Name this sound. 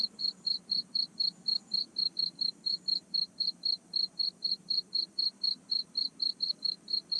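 cricket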